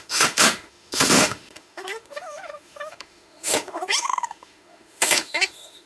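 Cordless drill driving screws through webbing straps into wooden slats in several short, loud bursts, the one about a second in lasting longest.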